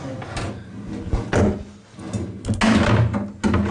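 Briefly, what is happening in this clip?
Clunks and scrapes of a glass aquarium tank being set down into the stripped sheet-metal housing of a washing machine.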